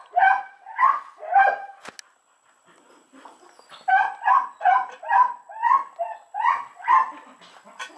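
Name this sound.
dog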